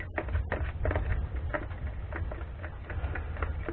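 Metal stirrer scraping and tapping against the sides of a plastic bucket while mixing thick acrylic primer, in short irregular clicks several times a second.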